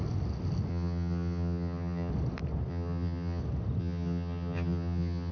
The Mystic Sound
A constant sound from somewhere on the roof, it sounds like dried peas running through a plastic pipe. Its impossible to derive its source.
Stockholm urban area, Sweden, 17 July 2011, 14:39